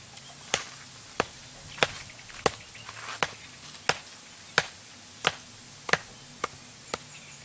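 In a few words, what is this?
hatchet chopping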